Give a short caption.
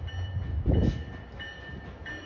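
MBTA commuter rail train approaching and rolling past, its low rumble building as it nears.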